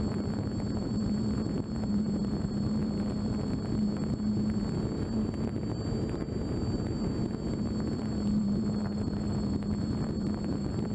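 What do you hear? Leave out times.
Electric motor and propeller of a radio-controlled model airplane running steadily in flight, a high motor whine over a constant rush of air.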